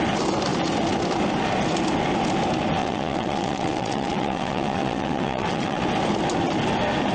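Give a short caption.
A machine running steadily: a constant mechanical rumble that keeps the same pitch and level throughout, with no revving or pauses.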